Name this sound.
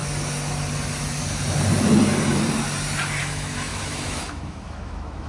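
pressure washer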